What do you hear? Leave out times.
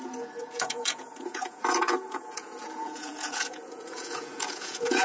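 Clicks and knocks of cookware and utensils being handled.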